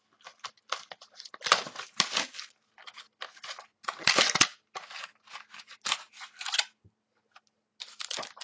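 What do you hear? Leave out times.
Hands opening a football trading-card pack: paper and foil rustling and tearing in many short, irregular bursts.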